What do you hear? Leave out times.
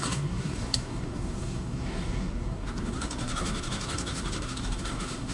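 Coloured pencil scratching across toned paper in rapid short shading strokes.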